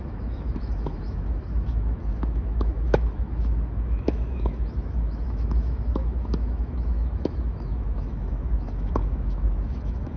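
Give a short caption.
Tennis ball struck by rackets in a baseline forehand rally.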